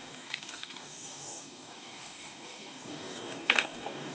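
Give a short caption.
Small plastic parts and bottle caps being handled and fitted together on a wooden table: scattered light clicks, taps and rustles.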